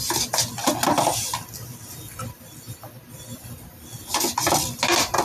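A wooden stir stick scraping and tapping inside a cup of gold acrylic paint to load it up, in two short bursts of clicks and scrapes about four seconds apart.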